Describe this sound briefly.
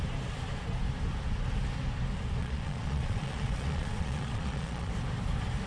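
Massey Ferguson IDEAL 7PL combine harvester running steadily while cutting wheat, with a tractor running alongside.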